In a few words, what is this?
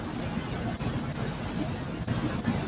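chirp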